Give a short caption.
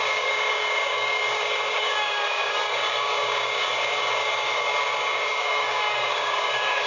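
Electric router with a 1/2-inch straight bit running at full speed, cutting passes across a black walnut slab: a steady high motor whine.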